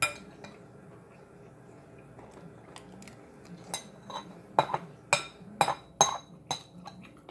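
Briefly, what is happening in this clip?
A metal utensil clinking and scraping against a bowl in clusters of sharp, ringing taps while vegetables are scooped up, with quiet chewing between.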